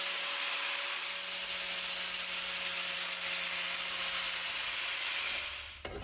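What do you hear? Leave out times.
Handheld angle grinder running steadily against a steel indicator bracket held in a vice, rough-shaping it with a constant whine.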